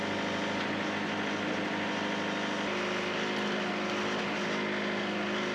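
An engine running steadily at a constant speed, with no revving.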